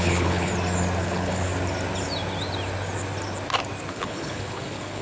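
A motor vehicle engine running with a steady low hum that fades after about two seconds. High, quick falling chirps and a couple of sharp clicks near the end come over it.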